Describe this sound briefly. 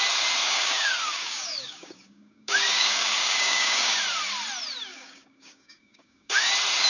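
Electric plunge router routing a truss rod channel in a hardwood guitar neck blank. It is switched on for two short runs that each wind down.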